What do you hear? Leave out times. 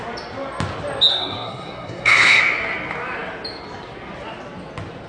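A basketball being dribbled on a hardwood gym floor, with short sneaker squeaks and a murmur of voices echoing in a large hall.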